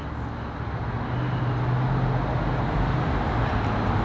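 Road traffic noise: a motor vehicle's engine rumbling with a low hum, growing louder about a second in and then holding steady.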